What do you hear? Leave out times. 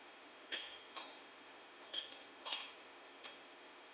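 Metal spoon clinking against a bowl while scooping gulaman jelly and milk: about ten sharp clinks at uneven intervals.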